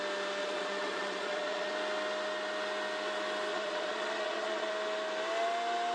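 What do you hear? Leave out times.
Corded electric leaf blower running steadily, a rushing air noise with a motor whine.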